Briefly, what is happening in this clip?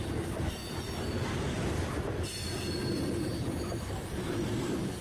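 Freight train of coal hopper cars rolling past: a steady rumble and clatter of wheels, with clacks as the trucks cross joints and high-pitched wheel squeal that comes and goes.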